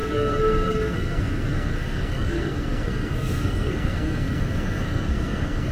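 Toronto subway train running through a tunnel, heard from inside the car: a steady low rumble of wheels on track. A steady whine stops about a second in.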